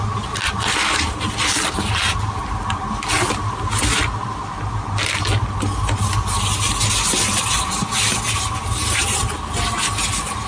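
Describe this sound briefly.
Plastic wrapping crinkling and rustling in irregular bursts as packs of tempered glass screen protectors are handled.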